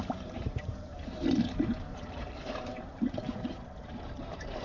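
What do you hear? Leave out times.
Water sloshing and trickling in a kayak's live bait well, in uneven splashes.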